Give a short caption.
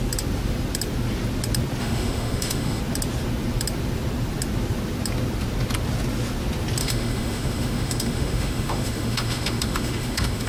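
Computer keyboard typing.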